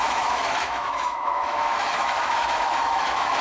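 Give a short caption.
Small electric drive motor and gearbox of a 1/16-scale radio-controlled tractor whining steadily as it drives, with its wheels rolling and scrubbing on a concrete floor.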